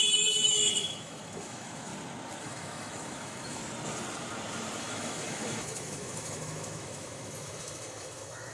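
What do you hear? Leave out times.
Outdoor roadside traffic noise.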